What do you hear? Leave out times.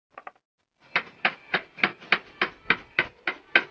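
Hammer driving nails into a wooden board: a quick flurry of strikes, a short pause.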